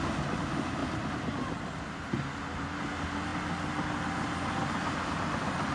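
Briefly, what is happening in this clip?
Heavy diesel engine of a Shantui bulldozer working, its note rising and falling with the load.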